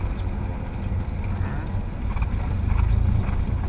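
Cessna 172's four-cylinder engine running at low power during the landing rollout, heard inside the cabin as a steady low hum with rumble from the roll along the runway. It gets a little louder about three seconds in.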